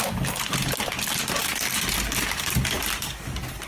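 Clear plastic packaging bags crinkling as they are handled and cut open with scissors: an irregular run of small sharp crackles and rustles.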